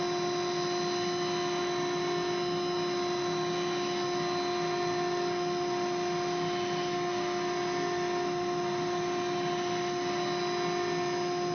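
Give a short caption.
CNC router spindle running at a steady speed with a constant whine while the bit cuts a plastic sheet, over a steady hiss from the dust extraction.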